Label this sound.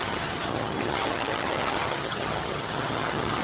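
ocean waves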